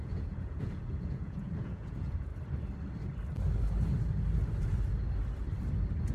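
Cabin running noise of a JNR express-type electric train car (KuHa 455): a steady low rumble of wheels and running gear that grows louder about three and a half seconds in.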